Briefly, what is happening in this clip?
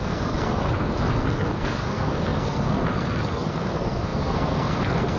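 Heavy wind buffeting an action camera's microphone, mixed with the rush of water and spray from a kiteboard skimming the sea.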